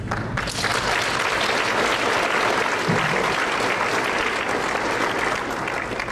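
Audience applauding: a few scattered claps at first, then dense steady clapping that dies away near the end.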